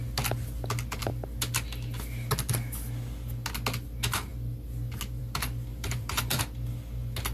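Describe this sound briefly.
Computer keyboard being typed on.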